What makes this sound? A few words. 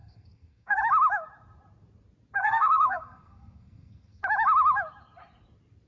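loon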